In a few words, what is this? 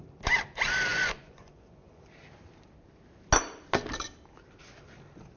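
power tool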